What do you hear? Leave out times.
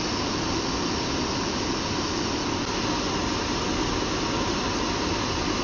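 Steady rushing air from a fan-driven blower, with a faint steady whine in it.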